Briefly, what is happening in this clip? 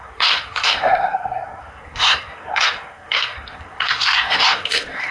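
Small metal piece scraped by hand against metal during key cutting.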